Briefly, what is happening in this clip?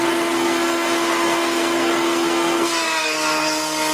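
Benchtop jointer running and planing a rough red cedar board, a loud, steady motor whine with cutting noise.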